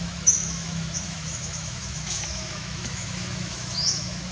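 Birds chirping: short high notes through the first couple of seconds and one quick rising chirp about four seconds in, over a low steady rumble.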